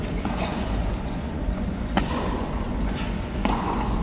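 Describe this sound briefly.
Tennis rally on an indoor hard court.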